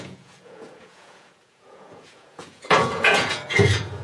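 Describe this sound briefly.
Irregular clattering and knocking of tools and hot stoneware pieces at the open door of a red-hot kiln during a reduction firing.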